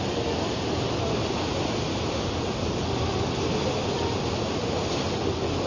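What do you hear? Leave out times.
Steady noise of a boat under way: a low rumble mixed with wind on the microphone and rushing water.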